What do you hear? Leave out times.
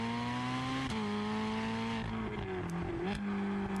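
Ferrari California 30's front-mounted 4.3-litre V8 under hard acceleration, rising in pitch through the gears with quick drops at each dual-clutch upshift. A few sharp exhaust snapbacks crack at the shifts.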